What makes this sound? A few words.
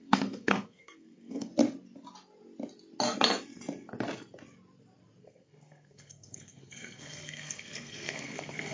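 pouring water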